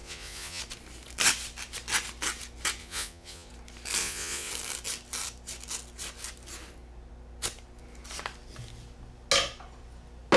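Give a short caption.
A paper envelope being opened and its folded paper contents handled.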